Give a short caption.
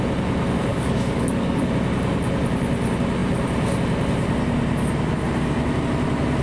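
Steady drone of a moving bus heard from inside the passenger cabin: engine hum with several low steady tones over road and cabin noise, running evenly without change.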